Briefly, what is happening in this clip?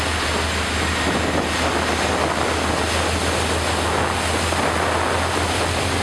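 Tugboat's diesel engines running with a steady low drone under a rushing noise.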